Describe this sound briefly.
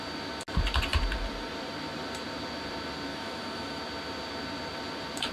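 Computer keyboard keys pressed.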